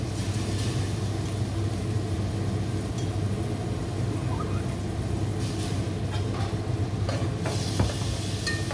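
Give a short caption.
Rice grains frying in hot ghee while being stirred in the pan: a steady sizzle.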